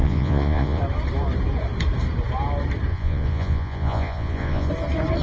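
Indistinct voices of people talking at a distance over a steady low rumble.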